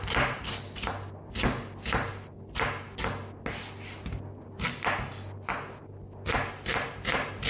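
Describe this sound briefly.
Chef's knife chopping a white onion on a wooden cutting board.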